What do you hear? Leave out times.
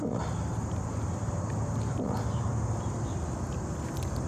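Steady high-pitched drone of insects in the grass.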